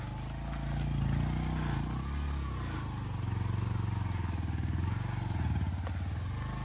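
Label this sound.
motorcycle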